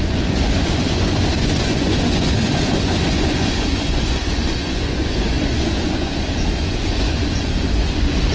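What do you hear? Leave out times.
Union Pacific coal train's hopper cars rolling past close by: a steady rumble and clatter of steel wheels on the rails.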